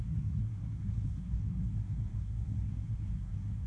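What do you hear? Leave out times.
Steady low hum of an idling engine, even in level throughout, with a rumble beneath it.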